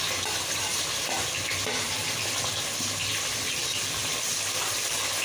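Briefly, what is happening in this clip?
Sliced onions sizzling in hot oil in a pressure cooker, stirred with a spoon that scrapes and clicks against the pot.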